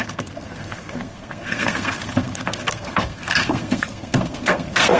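Live menhaden (pogies) flapping in a cast net being shaken over a plastic bucket: a run of irregular slaps, the loudest near the end.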